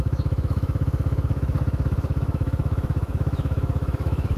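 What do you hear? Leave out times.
Small motorcycle engine running at a steady low speed, with a strong low rumble.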